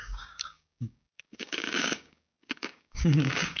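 A wasabi-coated peanut being bitten and crunched, one short crunchy burst about two seconds in, with a few small clicks around it.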